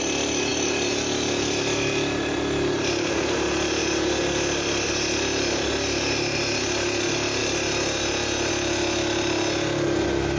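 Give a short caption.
A Makita 18V cordless reciprocating saw running continuously, its blade sawing through a thick square steel tube held in a vise.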